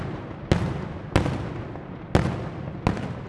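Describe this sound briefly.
Aerial firework shells bursting in a display: about nine sharp bangs at irregular intervals, each trailing off in a long echo.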